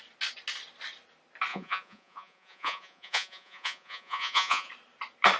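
Irregular run of small clicks and rustles from something being handled, with a sharper, louder click near the end.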